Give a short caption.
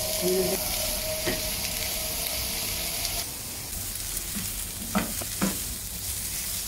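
Sliced onions sizzling as they fry in a pan on a gas burner, stirred with a wooden spatula that knocks against the pan a few times.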